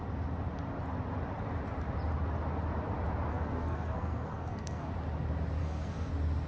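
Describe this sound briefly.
Steady low rumble of traffic.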